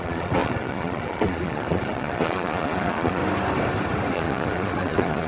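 Passenger train running, heard from on board: a steady rumble and rattle with a few sharp, irregular clacks of the wheels over rail joints.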